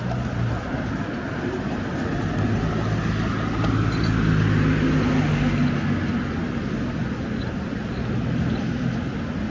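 City street ambience with a motor vehicle passing. Its engine hum and tyre noise swell to the loudest point about halfway and then fade.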